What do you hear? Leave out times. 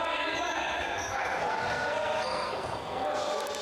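Futsal ball being kicked and bouncing on a sports-hall floor, with players shouting, all echoing in a large hall.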